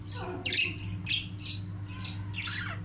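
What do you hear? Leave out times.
Budgerigars chirping and chattering: a quick, uneven string of short, sharp chirps, with a faint steady low hum underneath.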